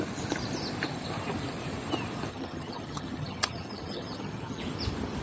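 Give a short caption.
Rural outdoor ambience: a steady high-pitched insect drone with many short bird chirps over it, and a few sharp clicks.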